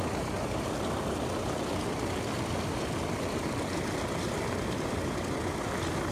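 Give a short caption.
Wright R-3350 radial piston engines of B-29 Superfortress bombers running as the aircraft taxi, a steady propeller noise.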